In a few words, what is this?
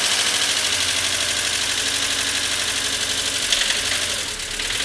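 car engine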